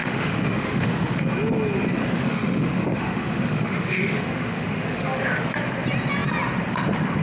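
Pickleball paddles and a plastic pickleball giving several sharp knocks at uneven intervals, over a steady low background noise and distant voices.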